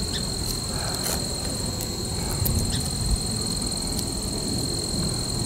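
A steady high-pitched insect trill, with a second, higher trill above it, over a faint low rumble, with a few faint clicks.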